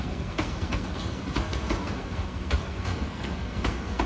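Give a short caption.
A JR West 201 series electric commuter train passing on the tracks, its wheels clicking repeatedly over rail joints and points.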